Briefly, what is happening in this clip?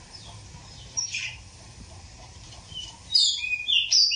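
Pied bushchat (decu) singing.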